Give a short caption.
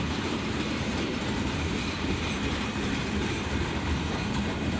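Freight cars of a long Union Pacific manifest train rolling past close by: a steady, loud rumble and clickety-clack of steel wheels on the rails, with a thin, steady high-pitched squeal running through it.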